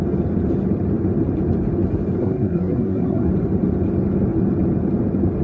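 Steady low rumble of a vehicle's engine and tyres while driving along a road at even speed.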